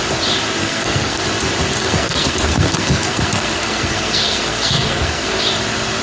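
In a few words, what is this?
horse hooves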